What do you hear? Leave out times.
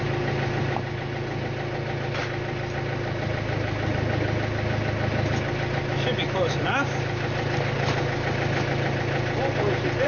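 Compact diesel tractor idling steadily while its backhoe hydraulics lift a ripper attachment.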